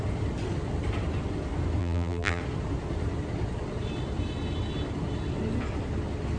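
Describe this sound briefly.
Boondi frying in a kadhai of hot oil over a fired stove: a steady low rumble and hiss.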